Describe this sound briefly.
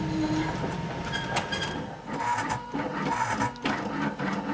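Machinery running.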